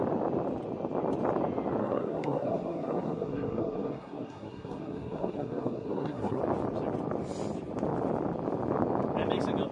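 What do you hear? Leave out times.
Steady rushing outdoor background noise, with indistinct voices now and then and a few faint clicks.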